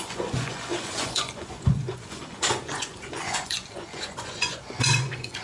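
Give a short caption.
Eating sounds: chewing, with a spoon clicking and scraping against a plate in short, scattered touches.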